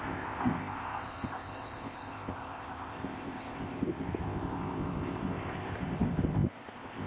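Road traffic: cars driving past close by, a steady noise of engines and tyres that grows louder in the second half.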